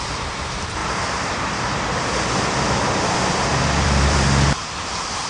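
Tram running with a steady rumble that grows louder into a low hum, then stops abruptly about four and a half seconds in. Wind noise on the microphone throughout.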